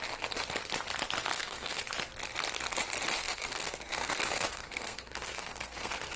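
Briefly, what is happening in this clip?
Small plastic bags of diamond-painting drills crinkling and rustling, with many irregular crackles as they are handled and sorted.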